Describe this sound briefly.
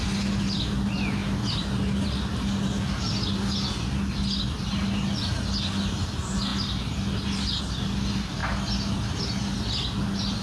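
Birds chirping in many quick, short, high calls, over a steady low hum and rumble.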